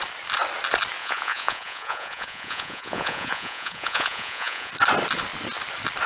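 A runner's footfalls picked up by a head-mounted action camera: a fairly faint, uneven series of sharp strikes, several a second.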